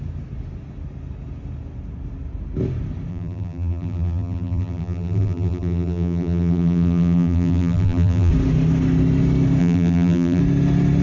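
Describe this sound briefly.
Ducati 1098R's 90-degree V-twin through a Termignoni 70 mm racing full exhaust, riding along with the throttle opening and closing so its pitch rises and falls.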